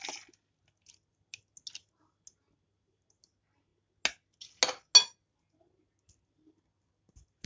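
A steel spoon clinking and scraping against bowls while scooping wet soaked lentils into a glass bowl: scattered light clinks, a louder group of three about halfway through, and a single knock near the end.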